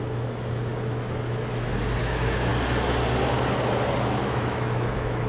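A road vehicle passing: a broad rushing noise with a low rumble swells and fades between about one and a half and four and a half seconds in, over a steady hiss and low hum.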